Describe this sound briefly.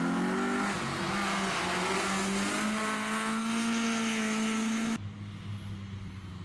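A succession of rally cars driven hard round a tarmac circuit, their engines revving up and falling back through gear changes.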